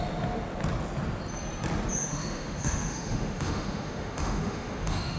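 A basketball being bounced on an indoor court, with sharp bounces about once a second, mixed with short high-pitched squeaks of sneakers on the court floor during play.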